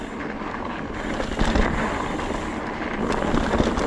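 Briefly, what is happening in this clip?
Ibis Ripley mountain bike rolling fast over loose rocky singletrack: tyres crunching and crackling on gravel and stones, with rattling from the bike and gusts of wind rumbling on the microphone.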